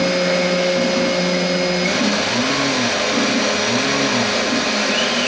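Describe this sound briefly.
Shapeoko CNC router doing an air cut.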